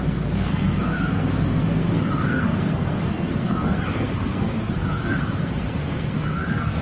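A bird repeating a short rising-and-falling whistled note about once a second, over a steady low background rumble.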